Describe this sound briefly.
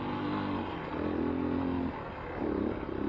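A motor vehicle engine running and revving repeatedly, its pitch rising and falling in several bursts.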